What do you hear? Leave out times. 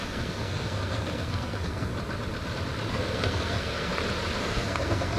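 Small waves lapping and breaking on a sandy beach, a steady wash of surf with wind rumbling on the microphone.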